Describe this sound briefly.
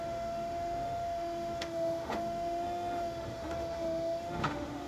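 JCB backhoe loader running with a steady whine while its backhoe digs soil and stones and dumps them into a tractor trolley.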